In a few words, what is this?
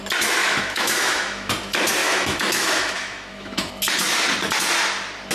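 staple gun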